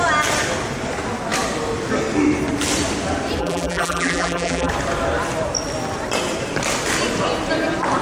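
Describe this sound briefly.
Indistinct voices talking in a large sports hall.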